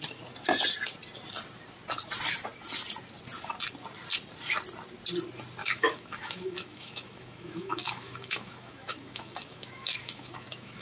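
Close-up mouth sounds of chewing a mouthful of rice and fish curry: faint, irregular wet clicks and smacks. Fingers squish and gather the rice on a banana leaf in between.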